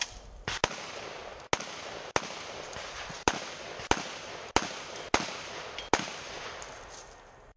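A string of about ten gunshots from a long gun fired in quick succession, mostly a bit more than half a second apart, with a pause of over a second before the last shot near the end.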